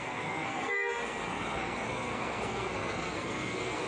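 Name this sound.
bus engine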